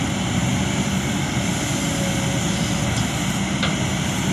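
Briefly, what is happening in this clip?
A Kobelco SK200-8 hydraulic excavator's diesel engine runs steadily under hydraulic load as it digs and swings soil.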